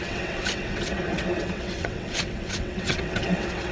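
A tarot deck being shuffled by hand: quiet rustling with a few soft card clicks at irregular moments.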